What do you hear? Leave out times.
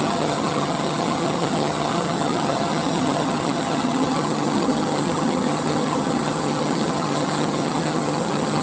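John Deere 9570 STS combine running steadily with its unloading auger engaged, shelled corn pouring from the auger into a truck box. The engine and machinery give an even drone with several steady tones.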